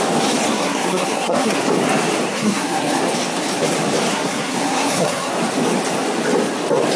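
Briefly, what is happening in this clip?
Seoul Metro 4000-series subway train running at speed across a steel truss bridge, heard from inside the car: a steady rumble broken by frequent sharp clacks of the wheels over the rails.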